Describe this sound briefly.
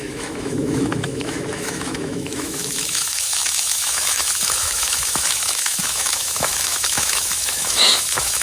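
Footsteps on a leaf-covered forest trail: irregular crunching steps over a steady low hum.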